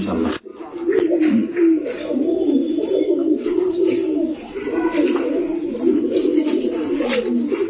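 Many domestic pigeons cooing together, a continuous chorus of overlapping low coos, with a sudden brief gap about half a second in.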